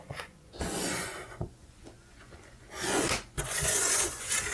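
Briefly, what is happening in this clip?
A steel ruler clicking as it is set down and shifted on a table, and a pencil drawn along it in several scratchy strokes, ruling lines on paper.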